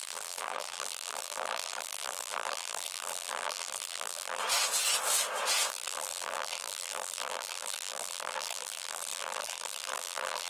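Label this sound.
diesel engine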